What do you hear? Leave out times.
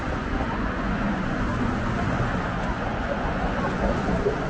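Steady low rumble of city street traffic, an even wash of passing-car noise with no single event standing out.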